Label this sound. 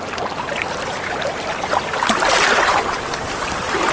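boat wake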